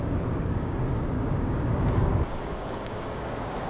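Steady rumble of road and engine noise inside a moving car's cabin. It cuts off abruptly about two and a half seconds in, giving way to a thinner outdoor background hiss.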